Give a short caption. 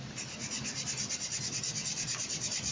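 Red coloured pencil rubbing on paper in rapid, even back-and-forth shading strokes, faint, filling in a drawing with colour.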